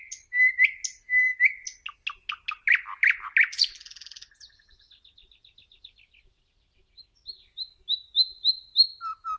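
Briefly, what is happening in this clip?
Nightingale singing.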